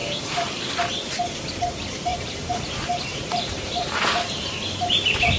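Short high animal chirps and squeaks, a few scattered calls with the clearest about four seconds in. A soft, even tick repeats a little over twice a second beneath them.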